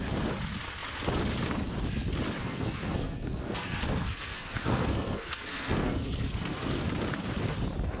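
Wind buffeting the action-camera microphone, with knobby mountain bike tyres rolling and crunching over a loose gravel trail on a fast descent. The rush swells and dips unevenly throughout.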